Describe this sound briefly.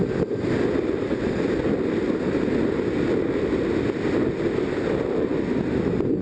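Twin motors and propellers of a Nitroplanes Grand Cruiser RC plane running steadily in flight, picked up by a camera riding on the plane as a loud, steady low noise mixed with wind on the microphone.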